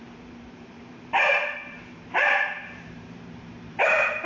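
A dog barking four times in play: two single barks about a second apart, then two quick ones close together near the end, each echoing briefly off the hard tiled room.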